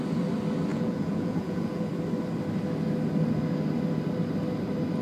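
Steady cabin noise inside a Boeing 737 as it taxis: the jet engines' even hum with a few steady tones above a low rumble.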